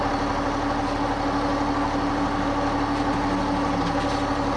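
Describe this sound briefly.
Heavy diesel engine running steadily at high revs.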